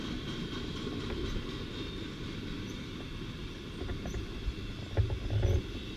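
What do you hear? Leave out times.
Empty intermodal well cars of a CSX container train rolling past: a steady rumble of wheels on rail, broken by irregular clanks and thumps from the cars, with a faint high wheel squeal now and then.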